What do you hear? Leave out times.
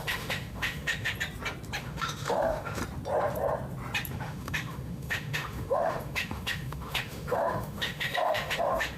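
Standard poodle whining and yelping in short, repeated bursts, excited at a squirrel out of reach, with many sharp clicks in between.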